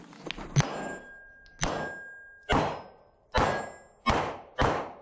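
A string of about seven 9mm pistol shots, coming faster toward the end, each echoing briefly in an indoor range. Some are followed by a short high ring from steel plates being hit.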